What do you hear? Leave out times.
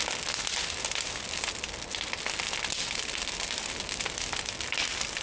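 Large pile of brush and branches burning hard, with a dense, continuous crackling and popping of burning twigs.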